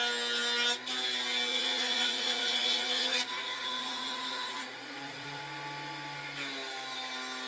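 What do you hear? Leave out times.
Makita M3600 router motor running at speed on the router table, with a harsh cutting noise over its whine: the bit cutting wood.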